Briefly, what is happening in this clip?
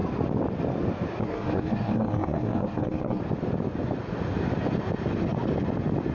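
Steady running noise of a slow-moving metre-gauge museum train, heard from an open coach window: a rumble with irregular knocks from the wheels and coach, and wind buffeting the microphone.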